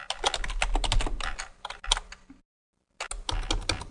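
Computer keyboard being typed on: quick runs of key clicks, broken by about half a second of silence shortly before the end.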